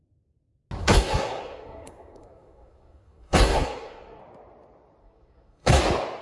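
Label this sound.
blank pistol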